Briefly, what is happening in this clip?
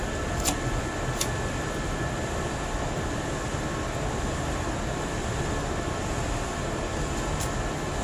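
A running engine.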